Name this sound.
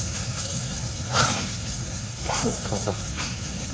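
monkey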